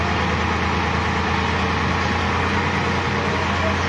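Sonalika RX 50 tractor's diesel engine idling steadily while its tipping trolley stands raised, unloading soil.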